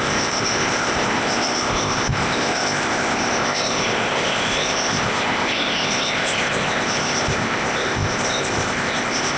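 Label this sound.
insect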